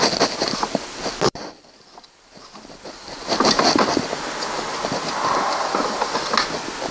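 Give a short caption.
Hard plastic knocks, clicks and rubbing as hands handle the seat and body parts of a ride-on toy vehicle.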